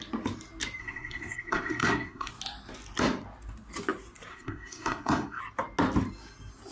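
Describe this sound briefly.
A cardboard box being opened by hand: scissors slitting the packing tape and the flaps being pulled open, with a series of sharp taps and knocks on the cardboard.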